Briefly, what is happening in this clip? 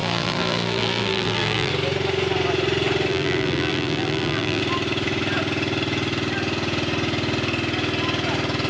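Small engine of a narrow fiberglass motor boat (bangka) running steadily under way on the river.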